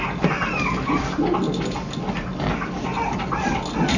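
Puppies making high, wavering whines and little growls as they tug at a plush toy, with soft scuffling between the calls.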